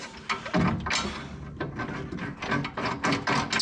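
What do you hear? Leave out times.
Hand tools working a hose clamp on a skid steer's radiator hose: quick runs of clicking, with scraping and a few louder metal knocks.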